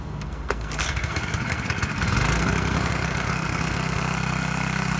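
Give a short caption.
Small Yanmar GE50 5 hp gasoline engine being started and test-run.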